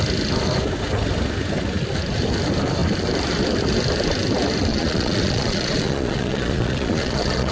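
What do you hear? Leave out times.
Motorbike running steadily as it is ridden along a street, its engine sound mixed with road and wind noise.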